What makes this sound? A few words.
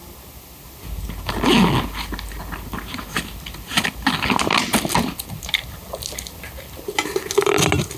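water pouring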